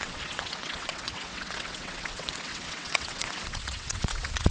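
Light rain falling on wet fallen leaves: a steady hiss with many scattered drop ticks. About three and a half seconds in, a low rumble comes up with a couple of soft thumps.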